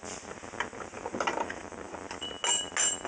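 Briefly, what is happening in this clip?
A few light clinks and knocks of small metal parts and tools handled on a workbench.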